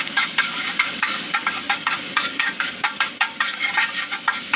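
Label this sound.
spatula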